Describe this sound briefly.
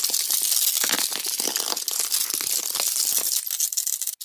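Edge banding being peeled off particleboard by a tensile tester: a continuous crackling tear full of small snaps as the PUR hot-melt glue bond gives way and strings.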